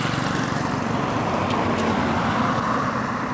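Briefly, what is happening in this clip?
Motor vehicles passing on a nearby road.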